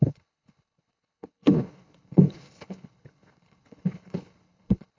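Several irregular soft thumps and knocks, picked up by the lectern microphone, as two readers handle and step away from a wooden lectern.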